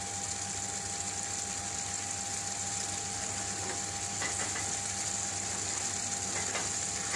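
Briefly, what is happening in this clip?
Thick prawn curry gravy bubbling and sizzling in a metal pan, a steady hiss with a few small pops, over a low steady hum.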